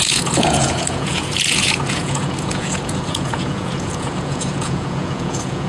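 A lily bulb clump being pulled apart by hand: short bursts of crackling and crunching from the fleshy scales and dry roots, at the start and again about one and a half seconds in, then a few faint clicks.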